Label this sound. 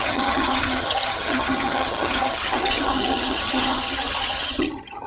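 water tap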